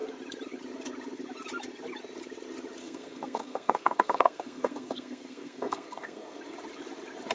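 Crumpled tissue paper crinkling as it is pressed and dabbed onto wet watercolour paper to lift paint, a quick run of crackles about three and a half seconds in among scattered small clicks.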